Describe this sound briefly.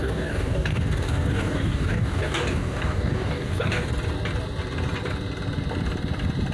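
Diesel engines of a farm tractor and a JCB 3DX backhoe loader running steadily, with a few sharp knocks during the loading.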